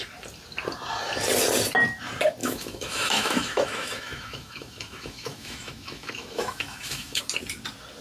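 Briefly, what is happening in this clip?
Eating sounds at a table: a metal spoon and chopsticks clinking against ceramic soup bowls in a few sharp clinks.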